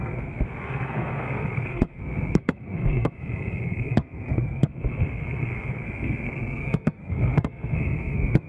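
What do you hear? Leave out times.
Aerial fireworks shells bursting one after another, dozens of sharp bangs across the whole stretch over a continuous rumbling background.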